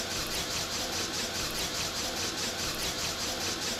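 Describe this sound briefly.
File-sanding machine with cross-arranged abrasive belts running, a steady hiss with a fast, even pulsing.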